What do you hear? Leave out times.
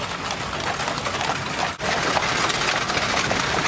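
Steady clatter and rumble of a horse-drawn tram car rolling along the road, a dense rattle of wheels and bodywork.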